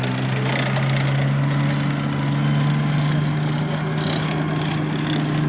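Alvis Sabre light tank's 4.2-litre Jaguar straight-six petrol engine running steadily as the tank drives past close by. The engine note steps up slightly just after the start and then holds, with light clatter from the steel tracks.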